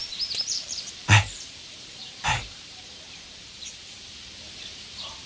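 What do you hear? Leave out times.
Birds chirping faintly in the background.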